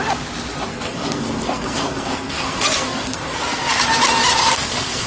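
Radio-controlled speedboat running fast across the pond: a steady hiss of motor and hull spray. Short sharp squeaky clicks come through about three seconds in, and louder ones around four seconds in.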